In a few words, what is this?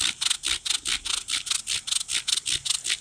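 sandpaper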